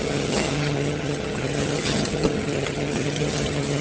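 Supermarket background noise: a steady low rumble with a constant faint hum, and two light knocks, one about half a second in and one about two and a half seconds in.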